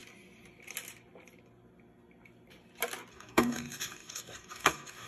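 Plastic supplement bottles handled and knocked against a stone countertop: several sharp knocks, the loudest about three and a half seconds in.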